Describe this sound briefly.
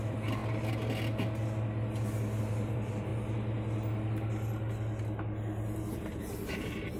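Jeep Grand Cherokee engine running at a low, steady speed as the SUV crawls over rocks.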